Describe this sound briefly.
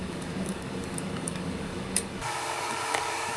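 Small clicks and taps of a vintage calculator's plastic case and circuit boards being handled and pulled apart, over a steady background hum.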